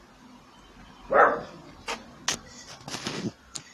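A few faint, sharp metallic clicks and a brief scrape from a small spanner working the coil pack's mounting bolts on the aluminium bracket. One short call about one and a half seconds in is the loudest sound.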